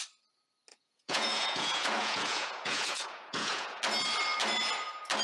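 Rapid pistol fire at steel targets: about eight shots about half a second apart, starting about a second in, with the hit steel plates ringing after the later shots.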